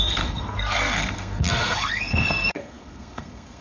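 A metal lever door handle and latch clicking as a door is opened, with the hinges creaking in a rising squeal; the sound cuts off abruptly near three seconds in.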